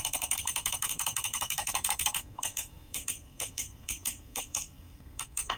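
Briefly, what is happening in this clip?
Fast runs of sharp clicks from a gaming mouse's left button, pressed over and over. It is fitted in turn with different Kailh micro switches.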